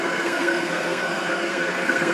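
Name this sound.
car engine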